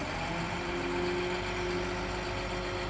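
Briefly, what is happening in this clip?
International DT466 turbo diesel of a bucket truck running while the Altec boom hydraulics are worked.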